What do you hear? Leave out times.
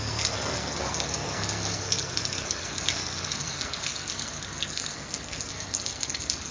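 Steady rain falling on wet pavement and a canopy roof, with scattered sharp drop ticks.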